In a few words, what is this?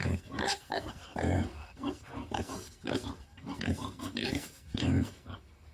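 wild boar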